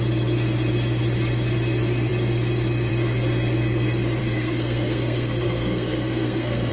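Workshop dust collection system and band saw running together: a steady machine drone with a strong low hum that doesn't change.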